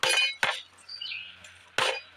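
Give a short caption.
A heavy curved machete chopping and cutting bamboo: dozens of sharp, irregular strokes of the blade against bamboo, some in quick clusters.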